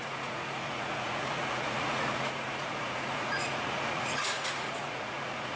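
Fire truck's diesel engine running steadily: a low hum under a broad rushing noise, with a few faint ticks about two and a half seconds in, at about three and a half seconds, and near the end.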